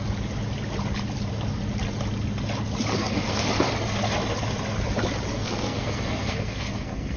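Small waves lapping and trickling at a shoreline and wooden stairs, with a steady low hum underneath.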